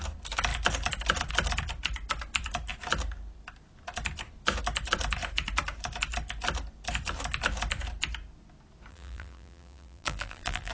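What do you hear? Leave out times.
Computer keyboard typing in rapid runs of key clicks.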